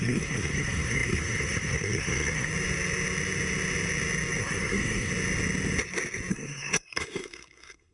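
Brushless motors and propellers of a Q450 quadcopter (NTM Propdrive 28-26 motors) whining steadily, with heavy rumble from the prop wash, heard from the onboard camera. About six seconds in the sound drops. Near seven seconds a sharp knock comes as the quad hits a bush, and the motors stop about a second later.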